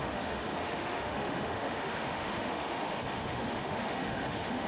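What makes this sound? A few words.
train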